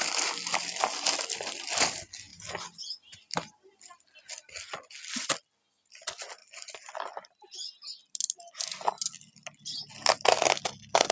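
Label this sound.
plastic packaging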